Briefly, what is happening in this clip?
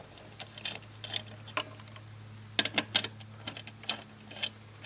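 Socket ratchet clicking rapidly as it spins lug nuts off a pickup truck's wheel, over a steady low hum.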